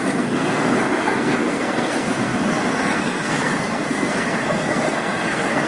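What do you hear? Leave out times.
Florida East Coast Railway double-stack intermodal freight cars rolling past, a steady loud rumble and clatter of steel wheels on the rails.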